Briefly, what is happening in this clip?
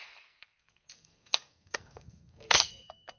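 IWI Galil ACE short-barrel rifle firing through a Rugged Surge 7.62 suppressor.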